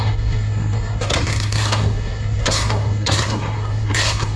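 Ratcheting wrench clicking in short bursts, one every half second to a second, as a 3/4-inch nut on the mower deck's lift bolt is run tight. A steady low hum lies beneath.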